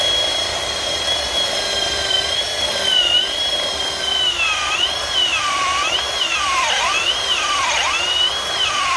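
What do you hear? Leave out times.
Cordless drill with a hollow core bit drilling out a connector bar between cells of an industrial lead-acid battery. The motor whine climbs as it spins up and holds steady for a while.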